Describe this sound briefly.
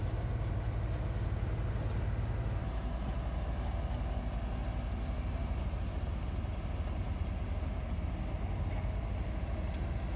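Heavy diesel engines of earthmoving machines running steadily, mainly a Komatsu D50A crawler bulldozer pushing soil.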